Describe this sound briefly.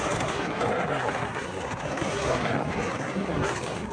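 Wind buffeting the microphone aboard a fast-moving speedboat, over the rush of water from the wake and a steady low engine hum.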